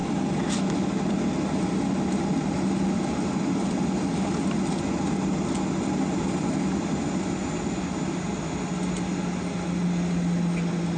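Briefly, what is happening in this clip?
Boeing 737-800's CFM56-7B turbofan engines running at high power for the takeoff roll, heard inside the cabin: a loud, steady engine noise with a constant low hum.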